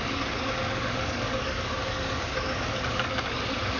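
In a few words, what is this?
carpet cleaning machine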